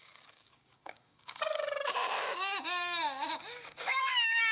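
Toddler's excited squealing and laughing vocal sounds: a wavering squeal about two seconds in, then a long falling squeal near the end.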